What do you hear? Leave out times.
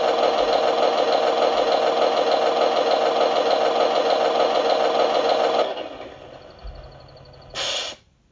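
Simulated diesel truck engine sound played by an ESP32-based RC sound controller through the model's speaker, while the controller's shaker motor vibrates the truck.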